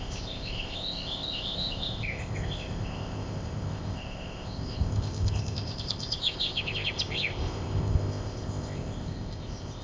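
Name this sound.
songbird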